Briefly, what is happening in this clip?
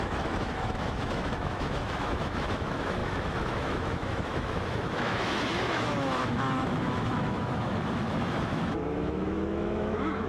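Sport motorcycle engine accelerating and shifting up through the gears: its pitch climbs, drops back at each shift and climbs again.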